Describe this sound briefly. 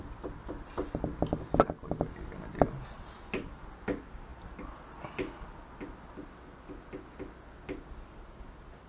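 Plastic game pieces and tokens being handled on a tabletop.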